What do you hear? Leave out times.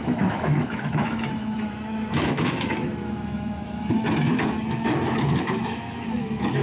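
A Volvo crawler excavator's diesel engine running steadily with a wavering hydraulic whine as it digs, over which come repeated short clanks and knocks.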